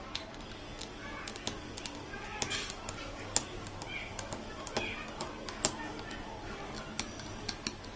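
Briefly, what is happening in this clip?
Aari hook punching in and out of cloth stretched taut on an embroidery frame.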